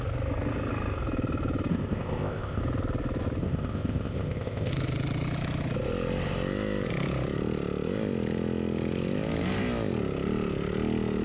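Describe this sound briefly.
Yamaha WR-F four-stroke enduro motorcycle being ridden.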